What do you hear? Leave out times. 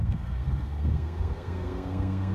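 Car engine idling, heard from inside the cabin as a steady low hum.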